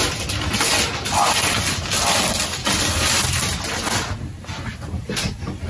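A clear plastic sleeve crinkling and rustling as a plaque is slid out of it by hand: faint and uneven, dying down over the last couple of seconds.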